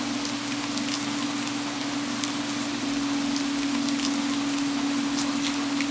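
Steady rain with scattered drops tapping, over a steady low hum that grows slightly louder about three seconds in.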